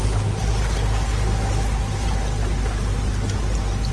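Small excursion boat's motor running steadily under way, a constant low drone with a faint steady higher tone above it.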